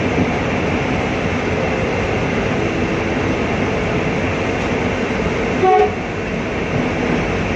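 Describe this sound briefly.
Electric commuter train running along the track, heard from inside the driver's cab as a steady rumble.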